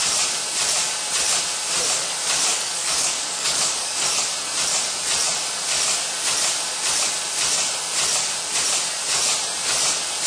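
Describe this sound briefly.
Automated machine for making small printed flags on sticks running in a fast, even cycle.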